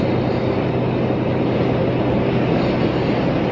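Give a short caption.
Vehicle running steadily, heard from inside, with engine and road noise.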